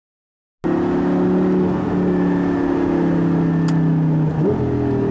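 Lamborghini Gallardo LP560-4's V10 with an Armytrix aftermarket exhaust, heard from inside the cabin and running loudly at a steady engine speed. It cuts in abruptly about half a second in. Near the end the pitch jumps up quickly and then settles back to a steady note.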